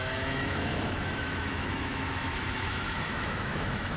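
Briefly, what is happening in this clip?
Rotax two-stroke kart engine at racing speed, its pitch rising repeatedly under acceleration and dropping off into the corners, lap after lap.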